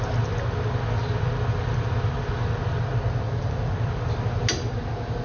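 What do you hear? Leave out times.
Steady low hum of commercial kitchen equipment around a deep fryer.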